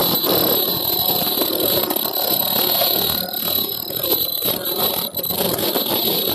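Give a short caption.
Tie-on medical mask welding machine running: a steady mechanical clatter from its feeders and belt conveyors, with a thin steady high whine over it.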